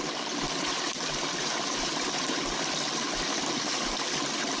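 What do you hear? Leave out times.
Small brook running into a rocky pool: a steady rush and trickle of flowing water.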